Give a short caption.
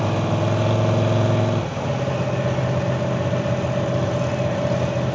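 Chevrolet Pro Stock 4x4 pulling truck's engine running at high revs under full load while pulling the sled.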